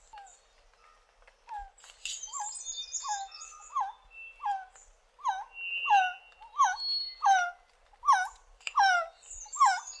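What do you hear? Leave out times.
Resplendent quetzal calling.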